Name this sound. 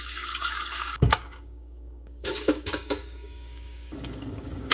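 running water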